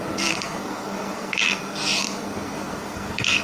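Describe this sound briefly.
Handling noise of quilled paper-coil panels: short rustles and scrapes as the stiff paper pieces are turned in the hands and pushed against each other on the table.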